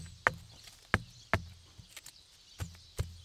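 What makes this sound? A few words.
knocking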